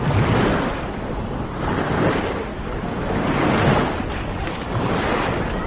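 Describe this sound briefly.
Waves washing on the beach and wind buffeting the microphone.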